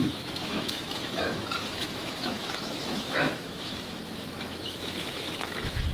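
Short animal calls, about four of them a second or so apart, over a steady low hum, with a low rumble near the end.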